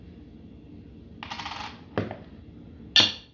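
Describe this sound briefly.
Aluminium pressure cooker lid being handled and turned over on a table, its rubber gasket pulled off: a string of irregular metal knocks, clinks and clicks.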